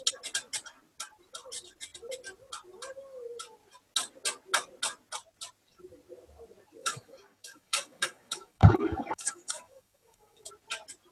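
Computer keyboard typing: faint, irregular runs of quick key clicks, with a louder knock about eight and a half seconds in.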